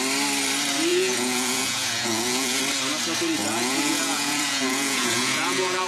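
A man talking, over a steady background noise.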